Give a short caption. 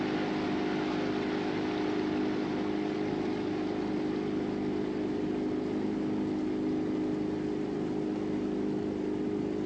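Outboard motor of an inflatable boat running steadily under way, a constant hum over an even hiss.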